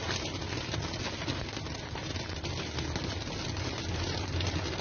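Heavy storm rain pelting a car's windshield and roof, heard from inside the cabin as a dense, steady patter over the low hum of the car's engine.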